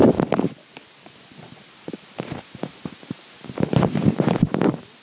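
Handling noise: short clicks and rustling in two bursts, a brief one right at the start and a longer one around four seconds in with one sharp click, as the hand-held camera is moved about.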